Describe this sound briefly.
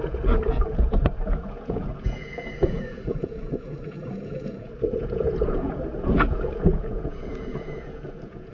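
Scuba diver's regulator breathing underwater.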